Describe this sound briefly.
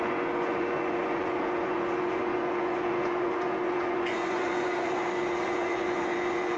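Industrial wide belt sander running: a loud, steady machine noise with a constant low hum.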